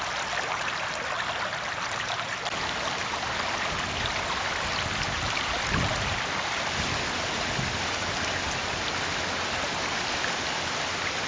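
Shallow stream running and splashing over rocks, a steady rushing sound, with a few low buffets of wind on the microphone about five and a half seconds in and again near the end.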